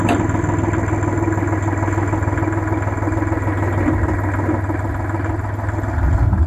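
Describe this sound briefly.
Kubota compact tractor's diesel engine running.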